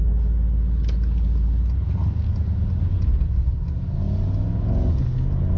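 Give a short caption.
Mercedes-AMG SL55's 4.0-litre twin-turbo V8 running as the car drives.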